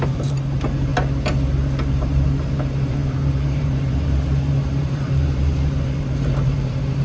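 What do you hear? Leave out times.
Scattered light clicks and knocks as a floor jack topped with a wooden block is positioned under a car's engine oil pan, over a steady low hum.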